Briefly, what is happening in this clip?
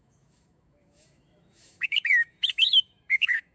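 Red-whiskered bulbul singing.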